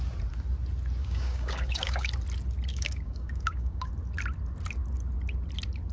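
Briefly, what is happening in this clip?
Small fish flicking and splashing in a plastic basin of water, with drips and trickles as water runs off.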